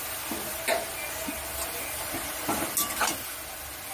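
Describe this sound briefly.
Chopped water spinach hissing steadily in a hot kadai as a spatula tosses it. The spatula scrapes and clacks against the pan a few times.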